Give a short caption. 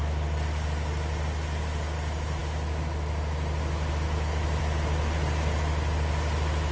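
Stationary engine driving a sawmill bandsaw, running steadily.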